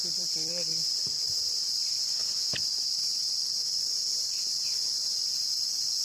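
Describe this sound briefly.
A steady, high-pitched chorus of insects from the reedbed, a constant shrill drone with no break.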